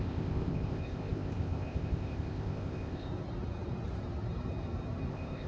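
Steady low rumbling background noise with a faint, steady high-pitched tone over it.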